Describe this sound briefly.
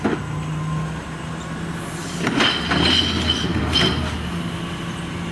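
Garbage truck at work.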